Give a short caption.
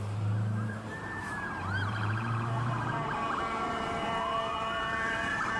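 Emergency vehicle sirens passing.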